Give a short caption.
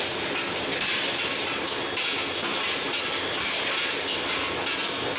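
Hot-rolling steel-ball mill running, its spiral rolls forming red-hot steel balls from a bar, with frequent irregular metallic clanks over a steady mechanical noise.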